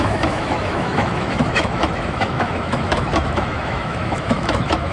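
Passenger coaches of a 15-inch-gauge railway rolling past: a steady rumble of wheels on rails with irregular clicks and clacks as the wheels cross the rail joints.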